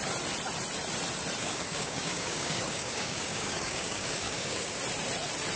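River water rushing steadily over a low dam of tarp-covered sandbags right at the microphone.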